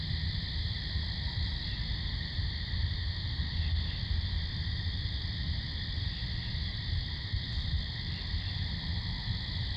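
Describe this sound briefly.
Night insect chorus of crickets: a steady high-pitched trilling, with fainter chirps repeating at regular intervals over a low rumble.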